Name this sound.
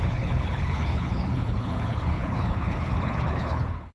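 ambient noise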